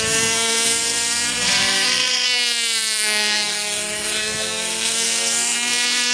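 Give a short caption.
Small glow engine of a control-line Brodak Ringmaster model plane, an OS .25 LA, running steadily in flight.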